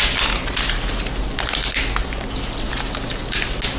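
Plastic wrapping crinkling in the hands in short, irregular crackles.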